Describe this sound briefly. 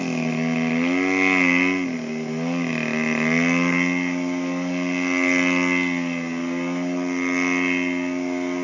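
Gas two-stroke engine of a radio-controlled Yak 55 aerobatic model plane running in flight, holding steady for stretches, with its pitch swinging up and down several times as it manoeuvres.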